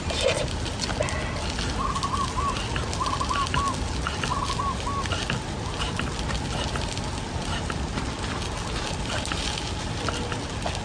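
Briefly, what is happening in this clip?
Wood fire crackling under a flat stone slab with fish cooking on it, with scattered light knocks as the fish are moved about with bamboo sticks.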